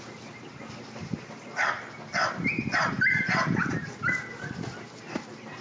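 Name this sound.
dog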